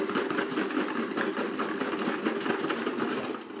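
Ten small numbered balls rattling and clattering against each other and the inside of a clear jar as it is swirled, a dense run of fast clicks that stops just before the end.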